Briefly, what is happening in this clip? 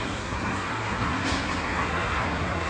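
Steady road traffic noise, with the low rumble of vehicles swelling slightly as they pass.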